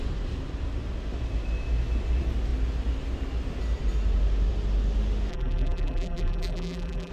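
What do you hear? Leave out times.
Hong Kong double-decker electric tram running along its street track, heard from on board.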